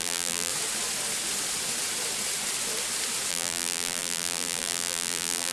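Small waterfall pouring down a bare rock face and splashing onto rocks at its base: a steady, even rush of water.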